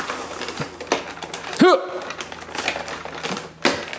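Irregular plastic clicks and knocks of hands fitting batteries and the battery cover into a motorised Nerf Rival blaster, with a short voiced 'hm' a little before halfway.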